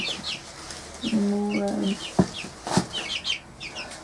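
Four-week-old Cuckoo Marans chicks peeping, a rapid run of short high chirps, with a brief low steady call from the mother hen about one and a half seconds in and a couple of sharp taps.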